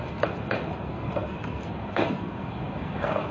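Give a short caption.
A spatula knocking and scraping against the sides of a large aluminium pot while stirring a thick glutinous rice mixture. Irregular knocks.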